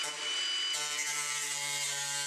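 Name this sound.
angle grinder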